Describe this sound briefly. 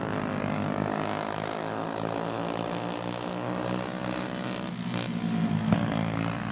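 Briggs & Stratton Animal single-cylinder four-stroke kart engines racing on a dirt oval. The pitch climbs as the karts accelerate down the straights and drops as they back off into the turns, over and over.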